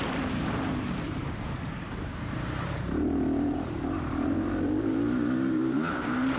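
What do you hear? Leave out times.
Motocross bike engines in a race, revving hard and repeatedly rising and falling in pitch as the riders shift gears and throttle on and off.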